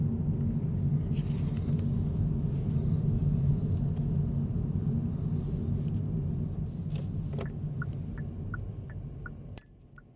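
Car cabin noise while driving: a steady low rumble of engine and tyres on the road, easing off in the last few seconds. Near the end comes a run of short, evenly spaced high ticks, about three a second.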